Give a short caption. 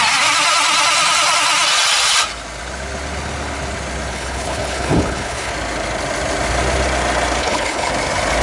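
1957 Ford Thunderbird's E-code 312 cu in Y-block V8 with dual four-barrel carburetors being started.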